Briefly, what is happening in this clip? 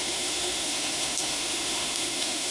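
Sauce sizzling and frying in a wok, with a steady hiss, while a silicone spatula stirs it. Scattered light clicks and knocks from the stirring.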